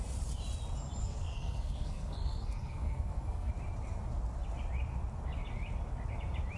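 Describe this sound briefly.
Small birds chirping and singing over a steady rushing background noise.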